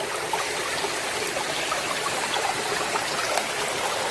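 A small woodland creek babbling steadily and faintly, water trickling over stones.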